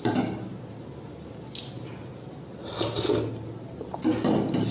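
Close-miked eating sounds: a spoon clicking against a dish and wet squishing and chewing of food, in four short spells about a second apart.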